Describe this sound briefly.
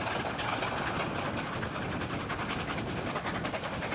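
Two QJ-class steam locomotives double-heading a freight train, working hard on the climb.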